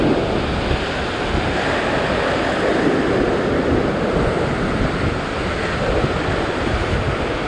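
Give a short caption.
Ocean surf breaking and washing over sandstone rock ledges in a steady rushing roar.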